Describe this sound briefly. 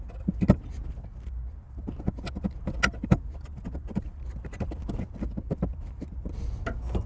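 Irregular knocks, clicks and scrapes of a replacement car alternator being worked down by hand into a tight engine bay, bumping metal brackets and rubbing hoses, over a steady low rumble.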